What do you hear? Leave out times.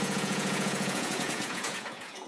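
Sears garden tractor's small gasoline engine running steadily.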